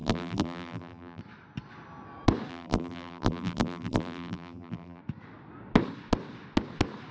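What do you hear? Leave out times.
Fireworks display: aerial shells bursting in sharp bangs throughout, many coming in quick clusters of several at once.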